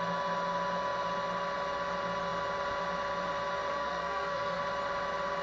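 Metal lathe running steadily with its chuck spinning at speed, giving an even motor and spindle whine.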